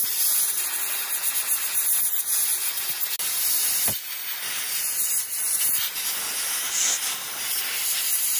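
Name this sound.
spray nozzle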